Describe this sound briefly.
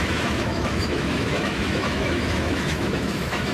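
Freight train of bogie oil tank wagons rolling past close by: a steady, loud rumble and clatter of steel wheels on the rails.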